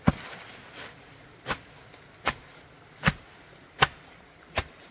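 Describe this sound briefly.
Repeated chopping.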